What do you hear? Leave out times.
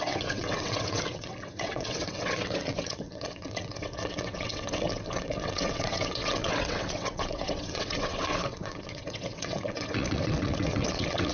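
Slotted spatula stirring chicken and cream in a clay matka pot, the sauce sizzling and bubbling, with scattered knocks of the spatula against the pot.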